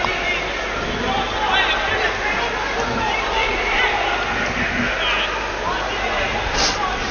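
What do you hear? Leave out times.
Football stadium ambience with distant voices shouting and chanting from the pitch and stands.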